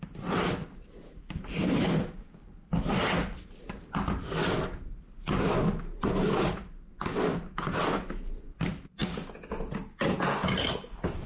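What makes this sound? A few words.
paintbrush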